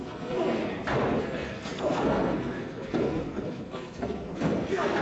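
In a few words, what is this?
wrestling ring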